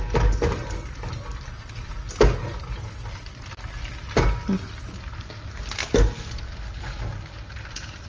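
Ghee and oil sizzling in a pot on a gas stove, with a few sharp knocks of cookware.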